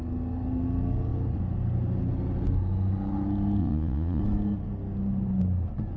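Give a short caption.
Triumph Tiger 800 XCA's three-cylinder engine running under way.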